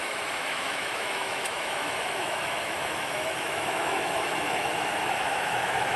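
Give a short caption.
Boeing 737-800 jet engines (CFM56-7B turbofans) on a landing touchdown and rollout.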